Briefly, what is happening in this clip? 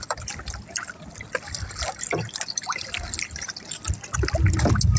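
Seawater splashing and trickling around a small wooden outrigger canoe.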